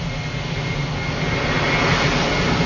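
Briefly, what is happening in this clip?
Jet engines of an American Airlines Boeing 737 running at high power as the airliner rolls down the runway, a steady noise with a thin high whine. It starts abruptly and grows louder.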